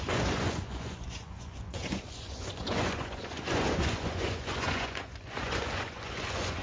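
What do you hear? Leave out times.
Full paper yard-waste bags of dry leaves being set down and shifted, giving several separate thumps with a papery crinkle.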